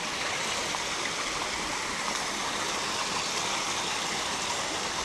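Small waterfall: water pouring from a dragon-head spout in the rock face and running down over rocks as a shallow stream, a steady rushing splash.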